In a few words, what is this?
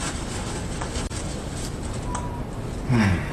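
man's voice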